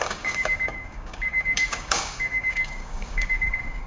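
Keys jangling and clicking as the ignition key in a Honda S2000 is turned, then the car's warning buzzer beeping about once a second.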